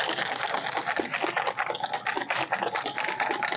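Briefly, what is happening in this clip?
Plastic protein shaker bottle being shaken hard to mix plant protein powder into water, its contents rattling in a fast, even rhythm.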